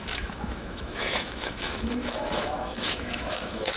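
Fillet knife cutting through a sheepshead's rib bones and scaly skin on a wooden cutting board: a string of short crackling clicks and scrapes, with a sharper click near the end.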